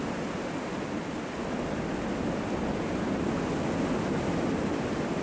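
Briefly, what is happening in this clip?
Sea surf breaking on the shore: a steady rush of waves that swells gently now and then.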